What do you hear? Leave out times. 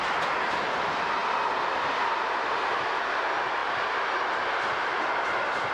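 An electric-locomotive-hauled train of car-carrier wagons and passenger coaches passes.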